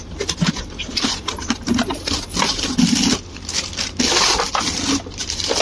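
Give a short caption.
Cardboard packaging and plastic wrapping being handled: irregular rustling and crinkling of plastic bags and bubble wrap, with scrapes and taps of the cardboard box, as packed parts are pulled out.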